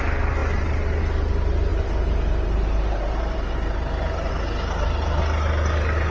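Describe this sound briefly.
A motor vehicle running close by.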